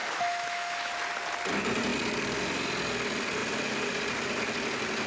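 Studio audience applauding. A little under two seconds in, a steady rapid mechanical clatter takes over: the Wheel of Fortune wheel's pegs clicking past the pointer as it spins.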